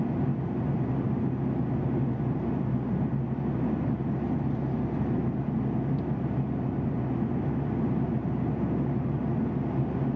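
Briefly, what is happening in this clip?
Steady low drone of a jet airliner's cabin in flight, from the engines and the airflow past the fuselage, even and unbroken.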